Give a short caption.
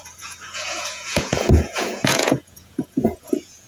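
A hamster nibbling and cracking seeds: scattered small clicks and crunches.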